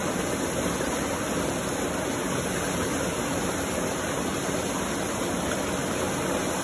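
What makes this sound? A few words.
running water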